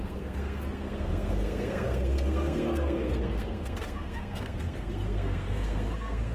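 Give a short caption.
Busy street ambience.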